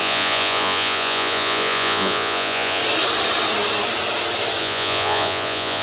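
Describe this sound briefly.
Bissell PowerForce Helix upright vacuum cleaner running steadily while being pushed across carpet, set to its high-carpet height. Its motor makes a continuous rush with a thin, steady high whine on top.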